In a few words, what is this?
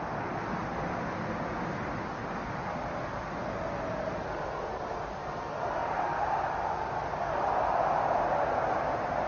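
crowd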